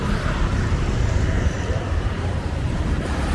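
Street traffic noise: a steady low rumble of vehicle engines and tyres going past.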